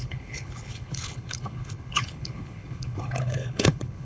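Light handling noises: rustling and crinkling of an organza bag and packaging, with scattered small clicks and knocks as a glass jar and items are handled over a wooden box, and one sharper knock a little before the end.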